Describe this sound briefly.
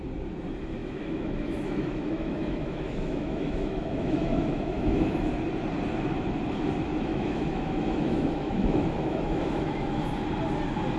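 Athens Metro Line 3 train running at speed, heard from inside the passenger car: a steady rumble and rush of wheels on rail.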